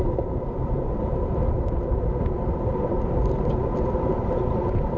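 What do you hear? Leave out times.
Wind buffeting an action camera's microphone on a fast road-bike descent: a steady, dense rumble.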